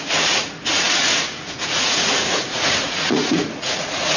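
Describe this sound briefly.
Thin plastic carrier bag rustling and crinkling in uneven bursts as it is opened and packed by hand.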